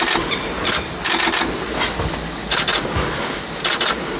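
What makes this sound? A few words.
camera shutter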